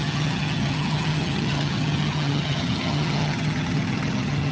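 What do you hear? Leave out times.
Several racing lawn tractors with Briggs & Stratton Vanguard 16 hp V-twin engines running together on the track, a loud, steady engine noise with no let-up.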